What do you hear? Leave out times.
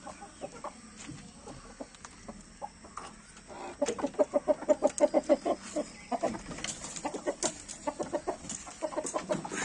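Backyard flock of hens and a rooster clucking in quick runs, with a few louder, higher calls among them: excited chickens let out of the coop and rushing for food.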